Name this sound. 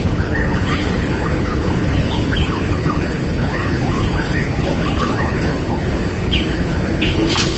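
bird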